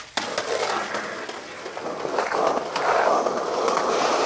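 Skateboard wheels rolling over a concrete sidewalk, getting louder as the board comes closer, with a few sharp clacks of the board.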